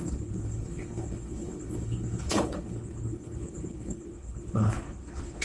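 Clear plastic jars and lids being handled: a screw lid twisted off and the pieces set down, giving four short sharp plastic clicks and knocks, the loudest about two and a half seconds in, over a steady low hum.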